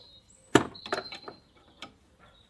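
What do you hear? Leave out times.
Steel spanners clinking and tapping against a metal hose adapter fitting as it is set in place and tightened: a dozen or so short sharp clinks.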